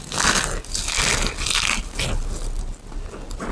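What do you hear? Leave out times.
Dry, brittle soap cubes and strips crushed and crumbled between the fingers: irregular crunching and crackling, broken by sharp snaps.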